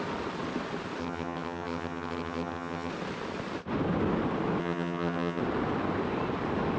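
Heavy rain, a dense steady hiss. It cuts out for an instant about four seconds in and comes back a little louder.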